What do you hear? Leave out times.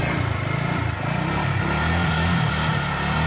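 Yamaha YZF-R125's 125 cc single-cylinder four-stroke engine running and being revved lightly.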